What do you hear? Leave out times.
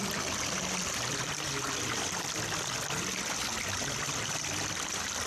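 Red liquid trickling in a steady stream across a surface, a continuous fine hiss of running liquid.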